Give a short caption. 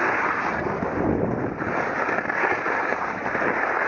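Skis scraping over packed, bumpy snow through a series of turns, the noise swelling and easing with each turn, with wind buffeting the helmet-mounted camera's microphone.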